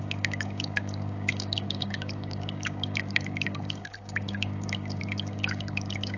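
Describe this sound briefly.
Aquarium air bubbler bubbling, with a rapid, irregular patter of bubbles breaking at the water surface, over the steady low hum and vibration of a fish tank filter.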